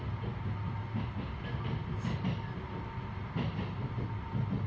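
Running noise inside the passenger car of a JR East E653-series electric train just after it pulls away from a station: a steady low rumble of wheels on rail. Two short clatters come as the wheels cross track joints, about two seconds in and again a second and a half later.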